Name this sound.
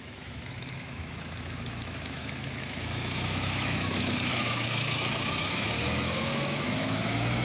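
vehicle engine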